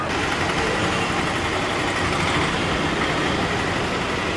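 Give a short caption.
Busy street ambience at a bus stand: steady traffic noise and background voices.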